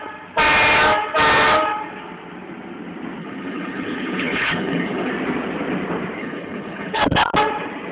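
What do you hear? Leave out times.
Indian Railways WDP4 diesel locomotive sounding its air horn as it comes up and passes close by. There is a short honk.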